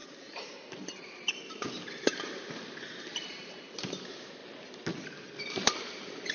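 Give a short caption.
Badminton rally.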